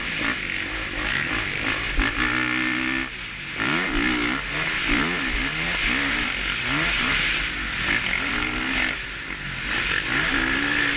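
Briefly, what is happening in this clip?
Honda 450 motocross bike's single-cylinder four-stroke engine under hard riding, revs climbing and dropping over and over as it accelerates and backs off, with a steady rush of wind noise over a helmet-mounted camera.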